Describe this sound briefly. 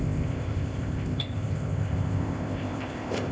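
A steady low mechanical hum over general background noise, with a few faint clicks.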